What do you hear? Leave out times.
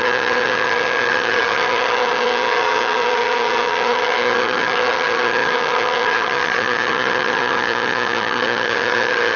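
EasyStar RC plane's electric motor and propeller running with a steady whine at cruise throttle over a rushing haze.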